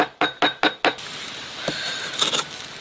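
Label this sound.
knife chopping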